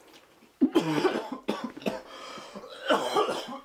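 A man coughing loudly in two fits, the first about a second in and the second near the end.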